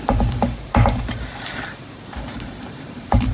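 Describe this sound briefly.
Embossing ink dabber dabbed repeatedly onto a die-cut paper piece: a run of soft, irregular taps.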